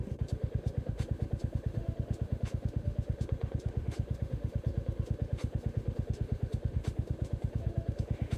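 Motorcycle engine idling with an even pulse of about ten beats a second.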